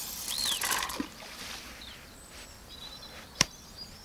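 An angler's pike rod and reel being handled after a recast: a short rush of noise in the first second, then one sharp click about three and a half seconds in. Faint bird chirps run underneath.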